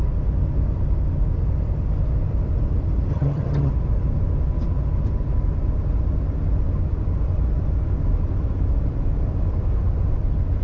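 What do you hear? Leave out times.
Paccar MX13 diesel engine of a Kenworth T680 semi truck heard from inside the cab, running steadily with road noise on a downhill stretch, with a faint steady whine above the rumble.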